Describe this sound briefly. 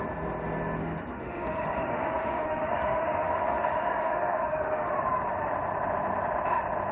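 Tamiya 1/14 King Hauler radio-controlled truck driving up to the microphone, with a steady mechanical whine.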